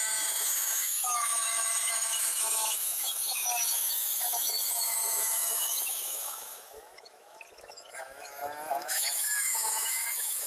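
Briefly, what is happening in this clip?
Electric jigsaw cutting particleboard: a steady high motor whine whose pitch dips and recovers a few times as the blade is loaded.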